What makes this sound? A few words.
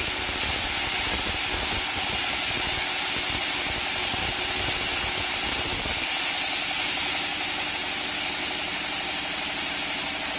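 band saw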